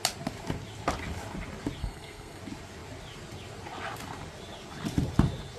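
A few scattered light knocks and clicks, with faint short high chirps in the middle.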